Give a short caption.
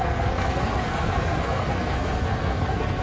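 1980 Peterbilt tow truck's Cummins diesel engine idling steadily.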